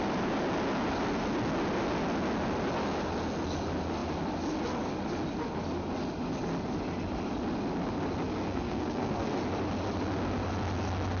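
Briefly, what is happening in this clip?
Loaded freight cars of a Union Pacific manifest train rolling past close by, a steady loud rumble of steel wheels on rail.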